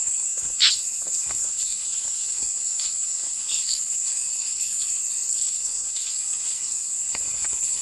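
Steady high-pitched drone of insects in the undergrowth, with one short sharp sound about half a second in and a few faint high chirps near the middle.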